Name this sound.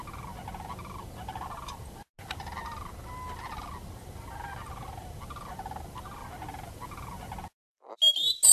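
animal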